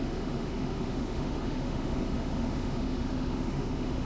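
Steady drone of a vehicle's running engine heard inside the cab, with a faint held hum under it.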